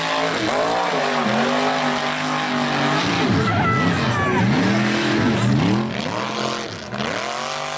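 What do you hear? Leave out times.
Mud racing truck's engine revving hard through the mud pit.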